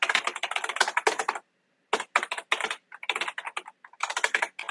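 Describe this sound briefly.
Typing on a computer keyboard: fast runs of keystrokes broken by short pauses.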